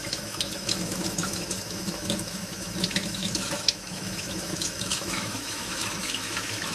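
Tap water running steadily into a stainless steel sink, splashing over hands that are peeling the skin off a squid fin, with many small wet splatters and one sharper tick about halfway through.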